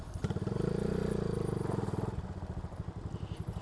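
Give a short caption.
Single-cylinder CG250 engine of a small Grom-style motorcycle running under way, its revs rising and falling with the throttle.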